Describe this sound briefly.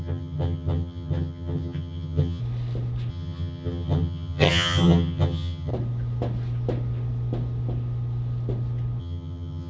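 Dry-erase marker tapping and stroking on a whiteboard, a string of short clicks over a steady low hum.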